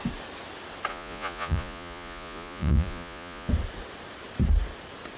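Boots walking on wet wooden deck boards, a dull footstep about every second. A few faint sharp clicks come about a second in.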